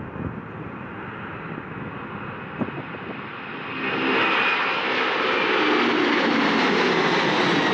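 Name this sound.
jet airliner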